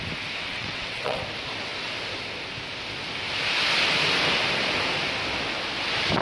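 Heavy rain pouring with gusting wind, a steady hiss that swells about three and a half seconds in. Near the end, wind gusts buffet the microphone.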